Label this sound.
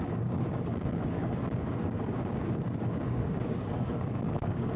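car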